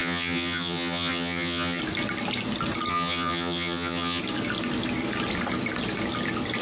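Ceramic cat drinking fountain running: water spills steadily from the central dome into the glazed bowl with a continuous trickle and many small drips and splashes.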